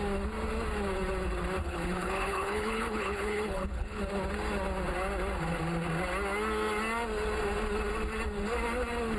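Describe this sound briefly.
TM 125cc two-stroke racing kart engine at full race pace. Its revs rise and fall again and again as the kart slows for corners and accelerates out of them.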